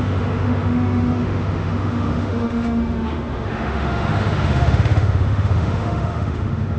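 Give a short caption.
Road traffic: a steady engine hum.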